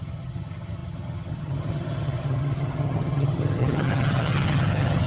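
A motor vehicle's engine running with a steady throb, growing louder to a peak about four seconds in and starting to fade near the end, as if passing close by.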